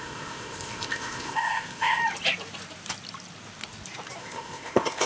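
Chickens clucking in the background: two short calls about one and a half seconds in and more near the end, with a sharp knock about four and a half seconds in.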